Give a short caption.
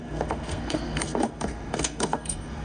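Small plastic scale-model engine parts clicking and tapping as they are handled and fitted together.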